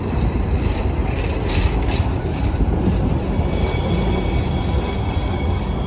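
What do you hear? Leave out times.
New Jersey Transit Hudson-Bergen light rail car rolling past close by on street track, with a steady low rumble and a high wheel squeal as it takes the curve.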